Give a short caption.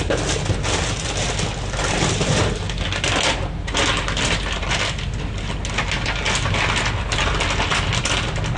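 Busy small clicks, taps and rattles of plastic parts being handled as a label printer's tape cartridge and AA batteries are fitted, with a few louder knocks.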